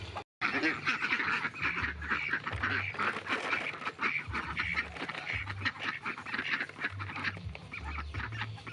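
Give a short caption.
Domestic ducks quacking while they feed, over a dense, rapid clatter of bills pecking at rice in a plastic tray.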